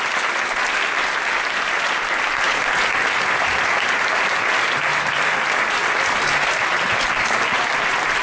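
Audience applauding: a dense, steady wash of many people clapping that holds at full strength throughout.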